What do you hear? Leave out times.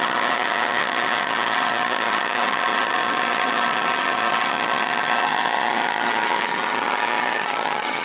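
O-scale Lionel model trains running on the layout.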